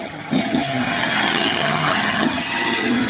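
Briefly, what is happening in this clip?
2007 Honda CR85's 85 cc single-cylinder two-stroke engine revving hard as the dirt bike accelerates past.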